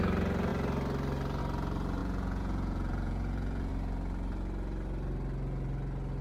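Water tanker truck's diesel engine running fast and steady, driving its pump to draw dam water up the suction hose. It comes in suddenly at the start and eases off a little over the first seconds.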